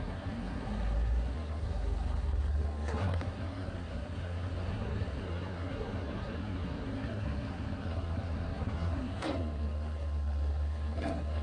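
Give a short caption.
Diesel engine of a Caterpillar 320 GC excavator running steadily under shifting load.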